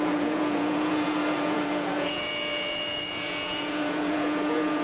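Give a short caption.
Thermwood CNC router machinery running: a steady mechanical drone with a constant hum.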